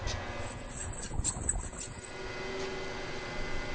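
A CWT crankshaft balancing machine starts spinning a small-block crankshaft fitted with bob weights up to its 500 RPM balancing speed. A high-pitched whine with a few clicks lasts about two seconds as it spins up, then gives way to a steady hum.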